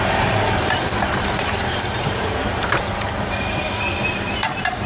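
A spoon scraping and clicking as a paneer tikka mixture is spread onto bread slices, with a few light clicks and three sharp clicks near the end, over a steady background hum.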